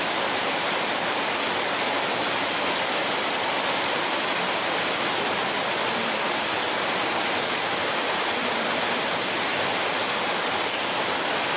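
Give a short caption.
Steady, even rushing hiss that does not change in level, with a few faint brief high ticks over it.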